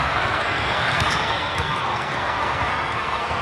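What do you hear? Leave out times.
Steady din of volleyball play in a large hall: volleyballs being struck and bouncing on the courts, over a hubbub of many voices.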